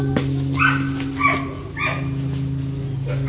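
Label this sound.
animal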